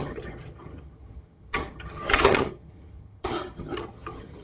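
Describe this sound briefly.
SATA data cable being handled and plugged into the motherboard's SATA port: a run of small irregular clicks, taps and rustles.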